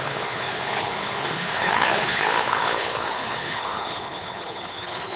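Small quadcopter drone's motors and propellers whining steadily. About one and a half seconds in, an engine rises and falls in pitch underneath.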